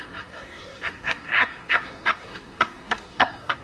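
A man's breathy laughter: a string of short, hissing bursts, about three a second.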